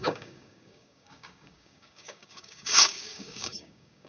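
Plastic bags and sleeves rustling as items are handled, with a louder crinkle about two and a half seconds in and a short knock at the very end.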